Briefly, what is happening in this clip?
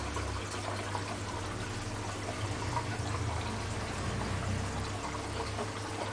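Aquarium filter return water trickling and splashing into the tank, over a steady low hum from the filter pump.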